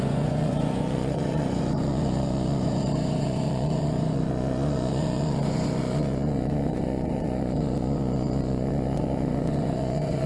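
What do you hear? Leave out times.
Barreto stump grinder's gasoline engine running steadily at a constant speed as the machine travels across the grass on its tracks.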